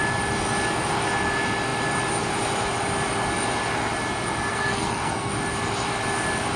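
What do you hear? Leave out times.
Steady whine and rush of a parked jet airliner's turbine running at the stand, holding an even pitch throughout.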